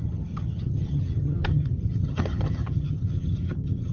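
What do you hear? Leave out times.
Indoor store ambience with a steady low hum, over which come scattered light clicks, taps and rustles of small cardboard toy packages being handled on a shelf.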